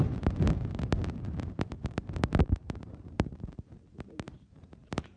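Handling noise on a phone's microphone: rubbing rumble, thumps and sharp taps as the phone is moved about, densest in the first three seconds with the loudest thump about two and a half seconds in, then a few scattered clicks.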